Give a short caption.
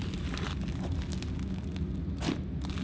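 Thick black glitter slime being squeezed, kneaded and pulled apart by hand, giving off irregular sharp crackles and pops over a steady low hum.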